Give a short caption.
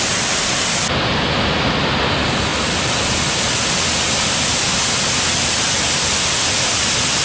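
Waterfall pouring over rock ledges into a pool: a steady rush of falling water.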